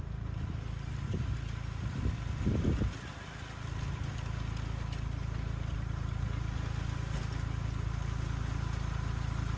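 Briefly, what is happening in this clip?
Farm tractor engine running steadily under load as it pulls a ground-driven McCormick-Deering grain binder through oats, with the binder's mechanism clattering over it and occasional sharp clicks. It grows louder as the rig approaches.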